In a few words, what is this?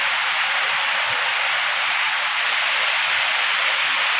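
ambient noise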